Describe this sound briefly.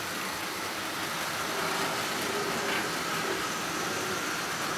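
00 gauge model trains running along the layout: a steady hum from the locomotive motors over the rumble of wheels on the track, with a few faint clicks.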